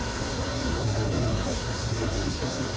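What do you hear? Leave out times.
Steady rain, an even hiss of drops.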